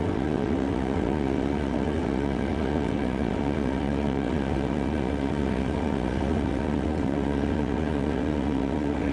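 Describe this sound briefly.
Mercedes-Benz O-500 bus's diesel engine running steadily, a constant low rumble with a steady hum that holds the same pitch throughout.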